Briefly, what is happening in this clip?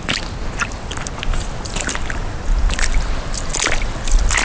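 Rubber wellington boots squelching through wet sand and shallow water on the shore, a few irregular steps.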